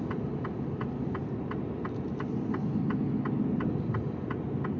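HGV tractor unit heard from inside the cab: the diesel engine running with a steady low drone, and the turn-indicator relay ticking about three times a second as the truck signals for the roundabout.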